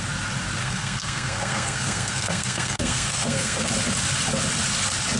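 Sliced onions, green chilli, ginger and garlic sizzling steadily in hot oil in a non-stick kadai on full flame. Diced carrots are added and stirred in with a spatula, bringing light scrapes and taps against the pan from about halfway.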